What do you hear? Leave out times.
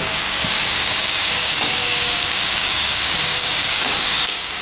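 Irregular hollow knocks and clacks of bamboo seat slats and frame pieces being handled and fitted, over a steady hiss.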